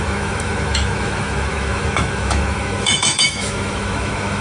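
Metal ladle clinking against a large iron wok while stirring pork ribs blanching in water: a few light taps, then three or four quick clinks about two and a half seconds in.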